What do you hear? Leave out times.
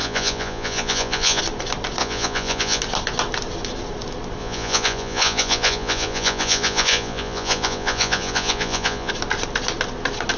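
A tarot deck shuffled overhand by hand.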